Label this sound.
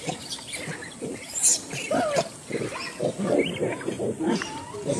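baby monkey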